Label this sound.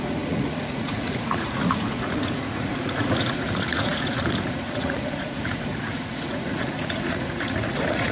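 pouring water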